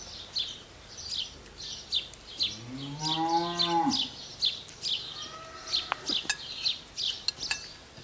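A cow moos once, about two and a half seconds in: a single call of over a second that rises and falls in pitch. Rapid high chirps, likely small birds, repeat throughout, with a few light clinks of spoons on plates.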